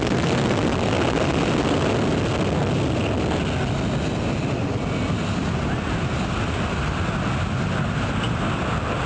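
Jet airliner with two rear-mounted engines at full takeoff thrust, a loud steady roar heard from behind as it accelerates away down the runway, easing slightly in the second half.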